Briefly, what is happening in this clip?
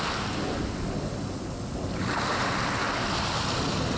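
Small waves breaking on a sandy, pebbly beach and washing up the shore.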